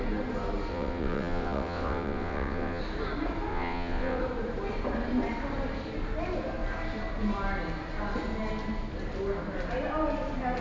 Da'an District, Taipei - In the bookstore lobby
In the bookstore lobby, TV ads sound, Footsteps
Binaural recordings, Sony PCM D50